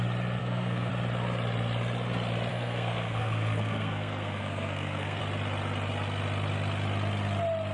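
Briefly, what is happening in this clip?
Tractor engine running with a steady low drone.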